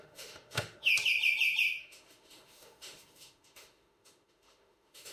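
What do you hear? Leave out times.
A bird chirping.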